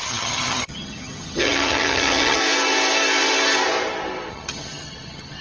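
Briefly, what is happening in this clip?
Diesel freight locomotive horns blowing multi-note chords.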